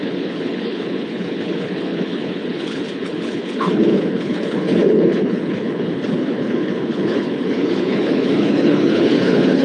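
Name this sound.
aircraft engine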